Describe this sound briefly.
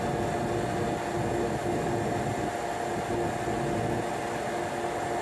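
GE H80 turboprop engine of a de Havilland Otter floatplane running steadily as the plane taxis on the water, heard from inside the cabin.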